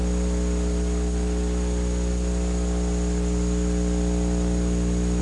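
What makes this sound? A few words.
mains hum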